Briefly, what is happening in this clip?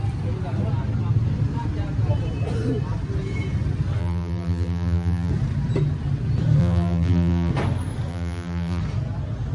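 Busy street-side ambience.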